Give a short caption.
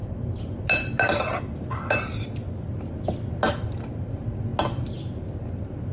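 Metal spoon clinking against a glass mixing bowl while stirring liver pieces in their spice marinade: about a dozen irregular knocks, some of them ringing briefly.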